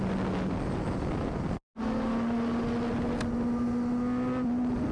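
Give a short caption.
Kawasaki Z900's inline-four engine pulling hard at highway speed, its pitch climbing as it revs and dropping at upshifts, over steady wind rush.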